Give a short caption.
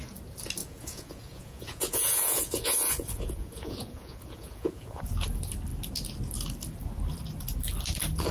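A person eating close to the microphone: chewing and biting clicks.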